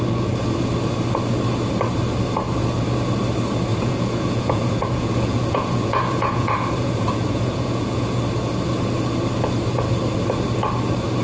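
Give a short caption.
Nakiri knife blade cutting vegetables and tapping the wooden cutting board in short, irregular clicks, some in quick clusters, over a steady low hum.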